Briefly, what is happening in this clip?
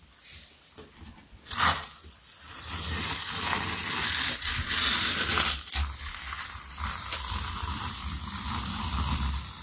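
Tearing and crinkling in three long stretches, with a couple of sharp clicks in between.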